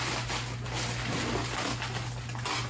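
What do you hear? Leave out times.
A white plastic bag rustling and crinkling as a shoebox is worked out of it.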